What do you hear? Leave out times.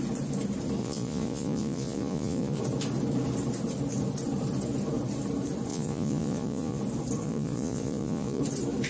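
Wood fire burning: a steady low rush from the flames.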